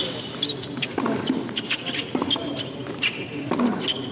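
A tennis serve and the rally that follows on a hard court: sharp pops of racket strikes and ball bounces at irregular intervals, with short sneaker squeaks on the court surface.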